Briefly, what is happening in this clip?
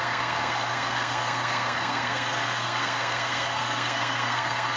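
Metal lathe running steadily through a machining cut: an even hum with a thin, steady high-pitched whine over it.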